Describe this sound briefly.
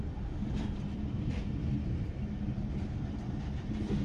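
Passenger coaches rolling past on the rails.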